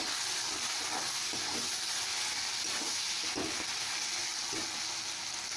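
Onion-and-tomato masala frying in oil in a metal kadai, sizzling steadily as a metal spatula stirs and scrapes through it, with a few light scrapes against the pan. The powdered spices have just gone into the oil.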